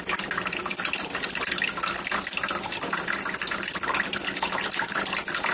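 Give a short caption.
Kitchen tap running steadily into a stainless steel sink, a constant splashing hiss of water.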